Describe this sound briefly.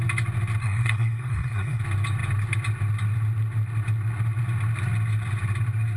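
A rally car's engine heard from inside the stripped cabin, running hard with small rises and dips in pitch, over a steady rumble of tyres on gravel.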